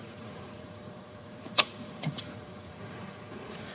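A few sharp metallic clicks from pliers and a spring hose clamp as the clamp is moved onto the coolant hose's port: one about two seconds in, then two lighter ones close together just after.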